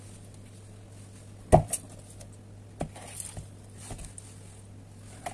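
Vegetables being handled and set down in a bowl: a dull thump just under one and a half seconds in, then a few lighter knocks, over a faint steady hum.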